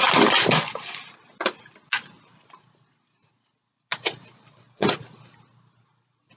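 Rustling and crinkling of a rolled diamond painting canvas and its paper cover being handled. A dense rustle stops about half a second in, followed by a few separate short crackles.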